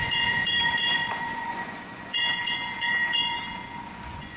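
A bell-like tone struck four times in quick succession, all at the same pitch and ringing on between strikes. The group of four repeats about two and a half seconds later.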